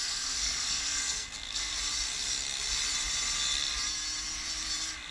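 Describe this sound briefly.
Small 50cc moped engine running hard and fairly steadily as the bike is ridden along a dirt track, its pitch wavering slightly with throttle. Heavy wind rumble on the microphone underneath.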